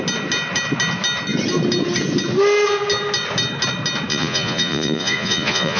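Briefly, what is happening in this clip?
NZR F class saddle-tank steam locomotive 'Peveril' running with its train, its exhaust and wheel noise steady on the rails.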